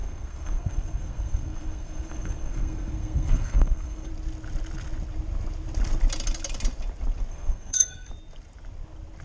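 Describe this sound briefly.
Wind buffeting the microphone and a steady rumble from a Lime hire bike riding along a paved path, with short rattles over bumps and a faint steady hum.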